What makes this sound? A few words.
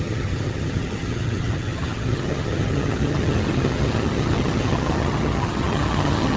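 ocean waves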